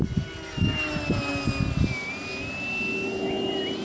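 RC model plane's motor and propeller heard in flight: a thin high whine that dips in pitch about two seconds in, then rises again as the plane passes. Wind buffets the microphone at the start.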